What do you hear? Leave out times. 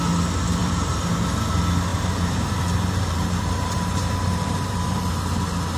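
Kubota combine harvester's diesel engine running steadily as it harvests rice: a continuous low drone with a faint high whine over it.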